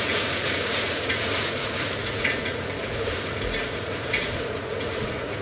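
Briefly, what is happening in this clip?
Chicken legs frying in a cast-iron grill pan: a steady sizzle, with fat crackling and spitting at irregular moments.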